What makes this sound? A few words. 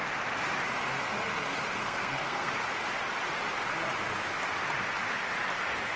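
applause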